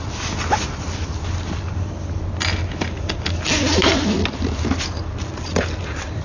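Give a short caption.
A zipper being drawn along the front panel of a fabric pet-carrier cover, with fabric rustling, in two runs.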